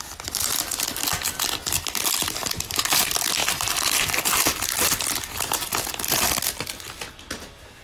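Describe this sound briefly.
Foil wrapper of a Prizm Draft Picks trading card pack being torn open and crinkled by hand.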